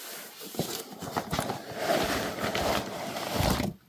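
Handling of a cardboard box and a plastic barrier bag as the bag is lifted out. The sound is a rustle of cardboard and plastic with a few light knocks and scrapes.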